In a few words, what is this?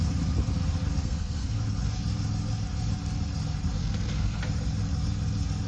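car engine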